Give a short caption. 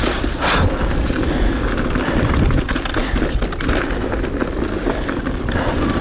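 Mountain bike rolling fast down a dirt and gravel trail: steady tyre noise and low rumble, with the bike rattling and knocking sharply over bumps several times.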